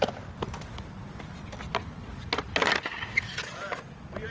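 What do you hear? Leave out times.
Skateboard wheels rolling on concrete, broken by repeated sharp cracks of the tail popping and the board slapping down as flatground flip tricks are tried.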